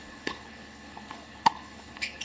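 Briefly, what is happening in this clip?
Tennis ball being hit back and forth in a rally.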